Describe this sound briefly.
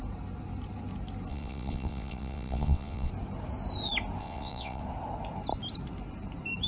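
Baby otter chirping.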